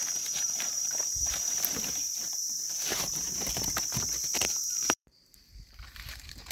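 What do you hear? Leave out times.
A steady high-pitched insect drone over scattered rustling and crunching of dry leaf litter.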